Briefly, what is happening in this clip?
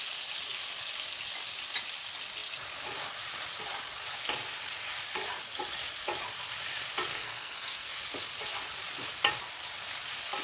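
Chicken pieces sizzling as they fry in butter in a kadai.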